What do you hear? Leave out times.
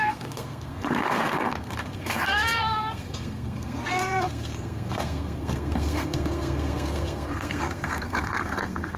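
Domestic cat meowing over and over at feeding time, about eight drawn-out meows, the last few shorter and fainter.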